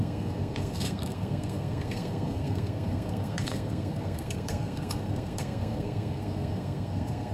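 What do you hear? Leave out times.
A metal ladle stirring thick fish maw soup in a large stainless steel pot: wet squelching and sloshing, with scattered light clinks of the ladle against the pot.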